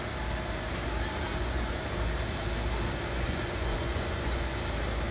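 Heavy vehicle engines idling, a steady low rumble and hum mixed with street noise.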